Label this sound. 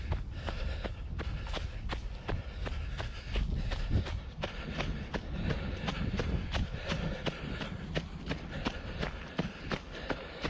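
footsteps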